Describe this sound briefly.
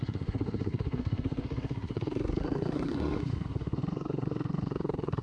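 Dirt bike engines idling while the bikes are stopped.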